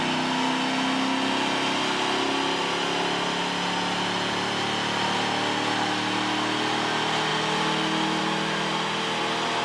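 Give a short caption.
2003 Chevrolet Silverado's stock 5.3-litre V8, with a BTR Stage 4 truck cam and a Flowmaster 40 series muffler, running on a chassis dyno. A high whine climbs slowly in pitch.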